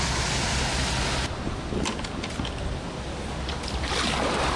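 Kayak paddling: a double-bladed paddle knocking lightly against the kayak a few times and a swelling rush of water from a stroke near the end, over a steady low rumble of wind on the microphone.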